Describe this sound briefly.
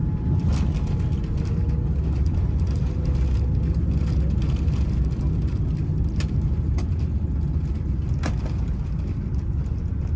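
Boeing 787 cabin noise: a loud, steady low rumble of engines and airflow with a faint steady whine, and a few light clicks.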